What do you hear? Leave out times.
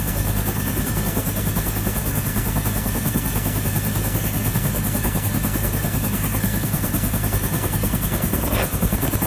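Helicopter running close by.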